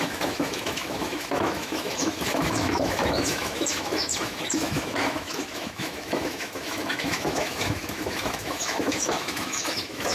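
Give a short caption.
Pigs eating from feed pans, chewing and slurping wet feed.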